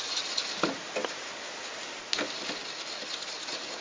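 Watercolour brush scrubbing and tapping in a paint pan in a metal paint box while dissolving paint: faint small taps and rubs, with a quick run of ticks at the start and a few single ticks after.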